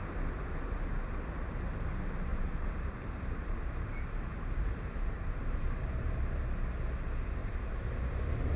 Montreal: Parc Lahaie - Parc Lahaie
equipment used: Edirol R-09HR
after a bike ride